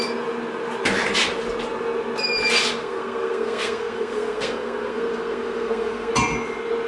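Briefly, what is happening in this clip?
SMW elevator car travelling upward: a steady hum from the lift drive.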